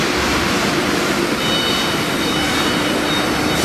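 CNC router spindle running while the machine engraves a wooden board, a steady rushing machine noise. A steady high whine joins about one and a half seconds in.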